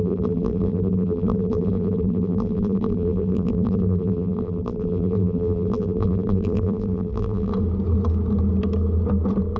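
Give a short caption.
Bicycle riding noise: a steady low hum with frequent light clicks and rattles.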